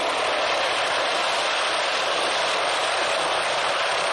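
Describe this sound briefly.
Airbus H145 D3 helicopter hovering low: its twin Safran Arriel 2E turboshaft engines and five-bladed main rotor make a loud, steady rushing noise that holds at one level.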